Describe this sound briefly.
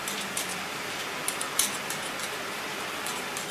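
Hairdressing scissors snipping short hair lifted on a comb: faint, irregular clicks.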